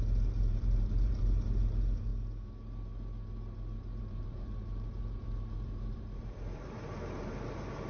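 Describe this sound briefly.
Jaguar XJ6 4.2's straight-six engine idling steadily at the exhaust.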